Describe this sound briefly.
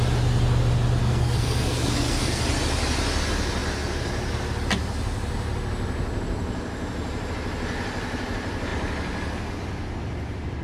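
Heavy-duty tow truck's engine idling steadily.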